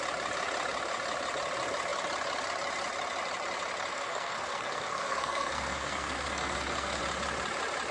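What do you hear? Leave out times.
Caterpillar C10 inline-six turbodiesel in a Peterbilt 379 idling steadily, heard up close in the open engine bay.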